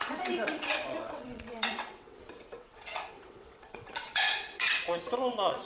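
Ceramic plates clinking and a serving utensil scraping in a large cauldron of stew as food is dished out, with two loud clatters of plates about half a second apart after three and a half seconds in.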